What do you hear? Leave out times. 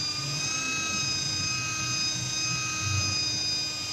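Electric rotary polisher running steadily with a high whine as its pad works wet polishing compound over wiper-scratched windshield glass; the pitch wavers slightly as the load on the pad changes.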